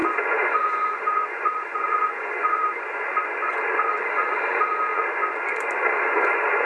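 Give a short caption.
AOR AR8600 receiver's speaker hissing with shortwave band static in lower sideband on the 80-metre band.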